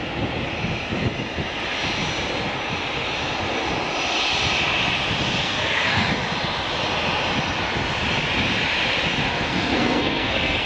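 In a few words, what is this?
jet engine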